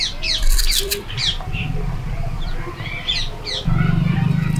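Small birds chirping in quick, falling calls, in a cluster at the start and again a little past the middle. A low steady hum comes in faintly midway and grows stronger near the end.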